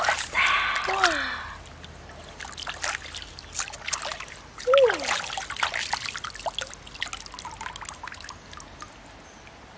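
Water splashing and trickling as hands rinse and rub a large freshwater pearl mussel in shallow water, busiest in the first two seconds, then scattered small splashes and drips as it is lifted out. A short falling vocal sound is heard about a second in and again, louder, about five seconds in.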